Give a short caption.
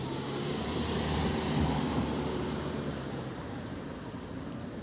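Street traffic: a motor vehicle passes close by.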